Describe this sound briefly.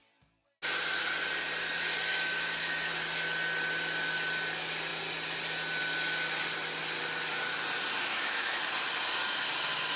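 Booster pump station running: a loud rushing hiss of pumps and piping with a steady high whine and a low hum.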